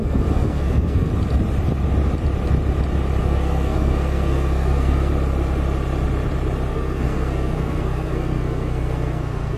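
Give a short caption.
Motorcycle engine running at a steady cruising pace, with wind buffeting the microphone.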